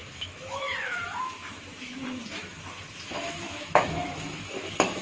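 Sliced onions sizzling in oil in an aluminium karahi, turned with a slotted steel spoon that knocks sharply against the pan twice in the second half. About half a second in, a short pitched call glides up and then down over the frying.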